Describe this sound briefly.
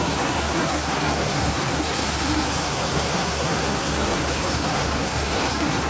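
Small motor launch's engine running steadily, heard from on deck: a low, evenly pulsing rumble and a steady hum under a continuous wash of noise.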